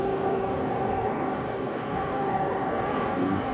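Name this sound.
CNC lathe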